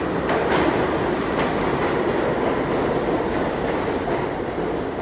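New York City Subway 3 train pulling into an underground station, a steady rumble of cars rolling along the platform with a few wheel clicks over the rail joints.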